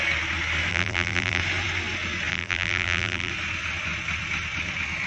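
Tractor engine idling steadily in the background, a constant low hum under a steady high hiss.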